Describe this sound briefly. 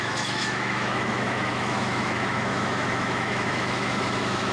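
Sawmill board edger running with a steady mechanical hum.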